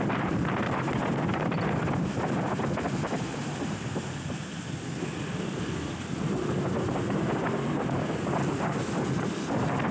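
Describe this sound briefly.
Wind buffeting the microphone of a moving motorcycle, loud and gusty, over the hiss of tyres and spray on a wet road.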